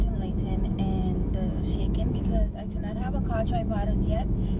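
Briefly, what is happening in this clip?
Car cabin noise while driving: a steady low road and engine rumble, with a woman's voice talking on and off over it.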